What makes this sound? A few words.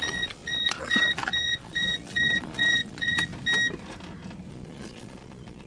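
car warning chime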